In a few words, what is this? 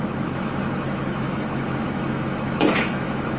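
rifle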